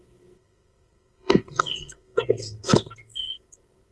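A few sharp clicks and taps, the loudest about three seconds in, with two brief high chirps between them.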